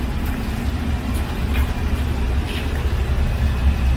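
Steady low rumble of background noise, with a few faint short taps.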